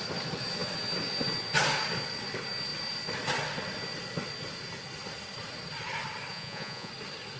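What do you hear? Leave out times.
1877 Rogers K88 steam locomotive and train rolling by with a high, steady wheel squeal and a few sharp clicks, fading away.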